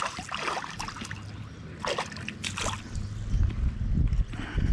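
A hooked panfish on a fly line splashing and thrashing at the pond's surface as it is drawn in, a few short sharp splashes in the first three seconds. Low rumbling noise fills the second half and is loudest near the end.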